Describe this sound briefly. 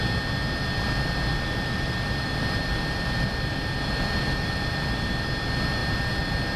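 Agusta A109BA twin-turbine helicopter in cruising flight, heard from inside the cabin: a steady high turbine whine over a dense, unbroken rotor and engine rumble.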